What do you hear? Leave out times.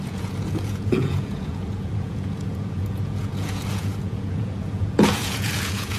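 Hands taking the net and packaging off a new human-hair wig and handling the hair.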